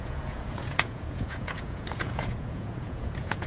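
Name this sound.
handling clicks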